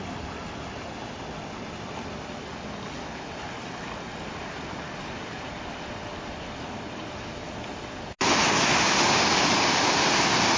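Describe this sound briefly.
Water pouring over a concrete river dam's spillway.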